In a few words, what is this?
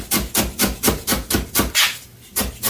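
knife chopping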